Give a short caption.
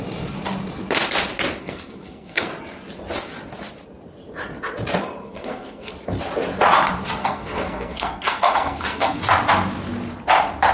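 Irregular sharp clicks and taps from plastic modelling-dough tubs being handled, opened and emptied, with the dough set down on a hard tabletop.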